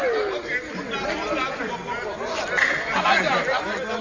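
A group of men talking and calling out over one another. One voice holds a long note that slides down just after the start.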